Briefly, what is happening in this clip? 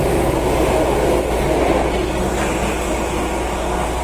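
Inside an Osaka Metro 23 series subway car under way: a steady rumble of wheels on the rails, with the traction motors whining and shifting in pitch.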